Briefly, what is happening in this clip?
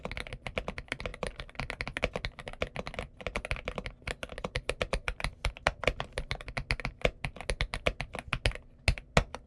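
Steady fast typing on a GMK87 mechanical keyboard fitted with Leobog Graywood V4 switches and Cherry-profile dye-sub PBT keycaps.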